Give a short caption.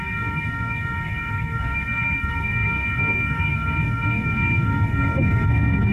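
Amtrak passenger train led by GE P42DC and P40DC diesel locomotives approaching.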